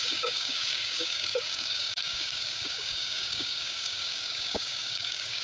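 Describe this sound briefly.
Tomato masala frying in oil in a pot.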